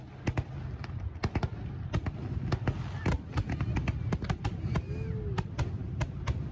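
Fireworks display: a dense, irregular run of sharp bangs and crackles from bursting aerial shells, several a second, over a continuous low rumble.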